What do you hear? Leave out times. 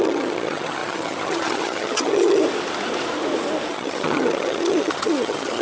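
A flock of feral pigeons cooing, many low coos overlapping without a break.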